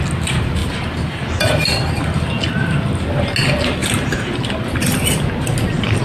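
Spoon and fork tapping and scraping lightly on a plate during eating, a few short clinks over a quiet background.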